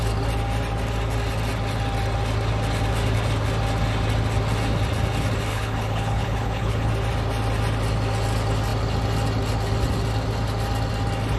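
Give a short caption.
Farm tractor engine running steadily while driving down the road, heard close up from the driver's seat.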